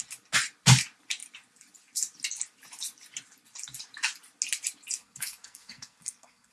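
Green slime mixed with dry diaper filling being stretched and kneaded by hand: faint, irregular sticky clicks and squelches, with one louder squelch about half a second in.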